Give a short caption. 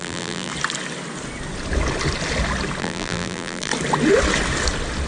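Double-bladed paddle strokes from an inflatable kayak.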